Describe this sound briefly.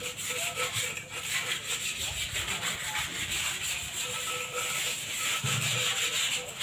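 Rapid, scratchy hand scrubbing on the rough surface of cement planter pots, cleaning them.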